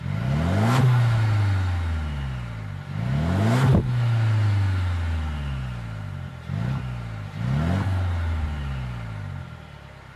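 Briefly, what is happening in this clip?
Mercedes-Benz W207 E250 CGI's turbocharged four-cylinder engine revved repeatedly at standstill through an MEC Design 'Sound Version Daytona' exhaust. About a dozen quick blips, each rising sharply in pitch and falling back slowly to idle.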